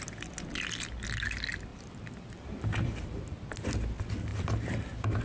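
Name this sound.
pouring water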